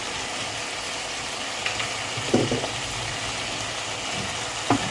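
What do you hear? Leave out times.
Steady sizzling hiss from a pot of beans cooking on a gas stove.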